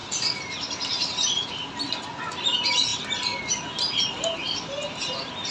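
Many caged birds chirping at once: a dense chatter of short, high, overlapping chirps and peeps from a shop full of bird cages.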